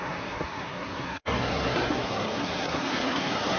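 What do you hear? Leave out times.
Wooden roller coaster train running along its wooden track, first a rattling clatter.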